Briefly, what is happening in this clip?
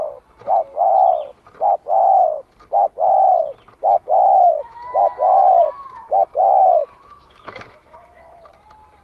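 Spotted dove cooing.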